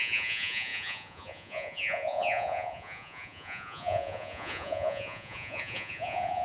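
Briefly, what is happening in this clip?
Birds chirping in short high calls.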